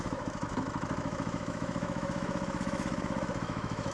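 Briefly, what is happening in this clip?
Small gas engine of a tracked power wheelbarrow running steadily.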